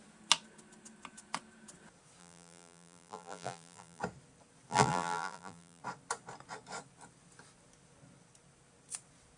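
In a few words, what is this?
lathe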